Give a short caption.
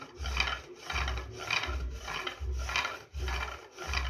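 A pump drill making friction fire.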